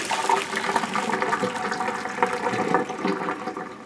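Hot water pouring out of a stainless steel saucepan into a kitchen sink and splashing, as boil-in-bag rice is drained; the pour trails off near the end.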